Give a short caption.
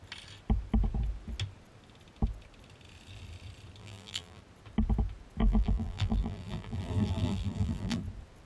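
Hand-cranked NZAK circular sock knitting machine with a compound cylinder, its cam shell turning in short spells with pauses between. Each spell is a low rumble with the metal needles clicking and rattling through the cams.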